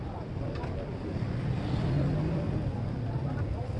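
Busy street-food stall ambience: a steady low rumble with voices talking in the background.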